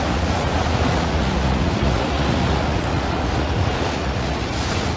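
Freight train of empty auto rack cars rolling past, a steady rumble of steel wheels on the rails.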